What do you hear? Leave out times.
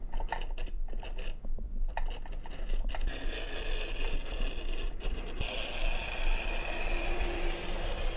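Vintage Mantua Tyco HO-scale model locomotive running on a test track, its small electric motor and gears whirring with many irregular clicks and clattering.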